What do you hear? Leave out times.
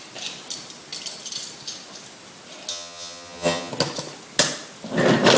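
Wooden toy trains and wooden track knocking and clacking as they are handled and pushed.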